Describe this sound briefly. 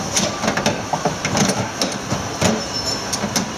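A long metal bar prying and jabbing at a steel cash drawer's front around its hasp lock: irregular metal clanks, knocks and scraping as the drawer is forced.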